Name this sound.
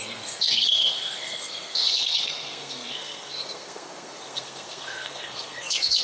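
pad rubbing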